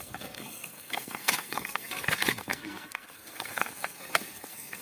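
Two bulls fighting head to head in dry grass: straw crackling and rustling under their shoving hooves, with several sharp knocks, the loudest between about one and a half and two and a half seconds in.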